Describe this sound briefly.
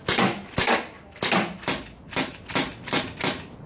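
UHC gas airsoft revolver fired double-action, each trigger pull turning the cylinder and dropping the hammer.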